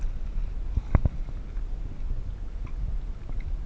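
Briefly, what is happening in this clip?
Water lapping against an inflatable float tube, with a few sharp clicks and a brief splash over a low steady rumble.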